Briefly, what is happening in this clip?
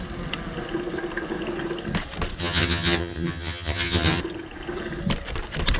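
Wind buffeting the microphone and a wheeled ride clattering over stone paving.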